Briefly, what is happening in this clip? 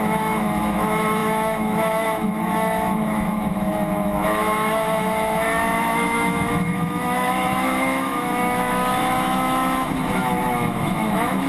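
Honda Civic Si race car's four-cylinder engine at racing speed, heard from inside the cabin, its pitch climbing and falling repeatedly through the gears.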